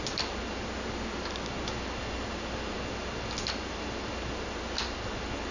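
A few light, sharp computer-mouse clicks, spaced a second or more apart, as lines are drawn in a drawing program. They sit over a steady low hiss and hum.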